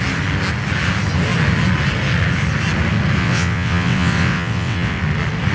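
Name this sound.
motocross bike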